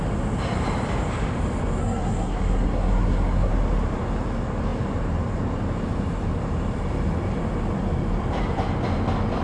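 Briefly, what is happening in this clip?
Steady tyre and road rumble with a low engine drone, heard from inside a moving car.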